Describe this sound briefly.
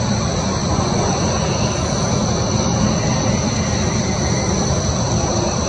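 Steady low rumble of outdoor night ambience with no distinct events, and a few faint, steady high-pitched tones above it.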